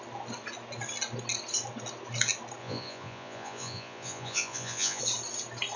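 A person biting into and chewing a slice of pizza close to the microphone: quiet wet mouth sounds with scattered small clicks.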